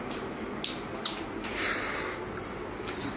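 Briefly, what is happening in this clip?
A steel bowl of milk set down on a stone floor.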